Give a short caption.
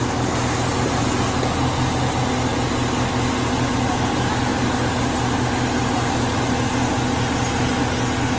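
Mobile crane's engine running steadily with an even low drone, with a couple of faint clicks.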